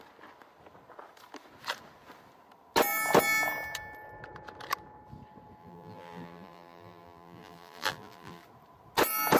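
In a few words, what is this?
pistol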